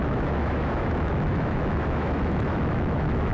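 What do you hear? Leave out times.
Model airplane's propeller and motor running in flight, heard through its onboard camera microphone as a loud, steady rush of wind and propeller noise.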